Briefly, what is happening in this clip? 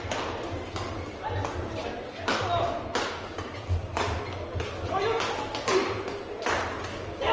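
Badminton rally echoing in a large sports hall: sharp, irregular racket strikes on the shuttlecock and players' feet thudding on the court. A steady murmur of voices runs underneath.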